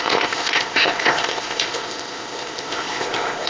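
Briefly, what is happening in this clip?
Clear plastic packaging bag crinkling and rustling in the hands.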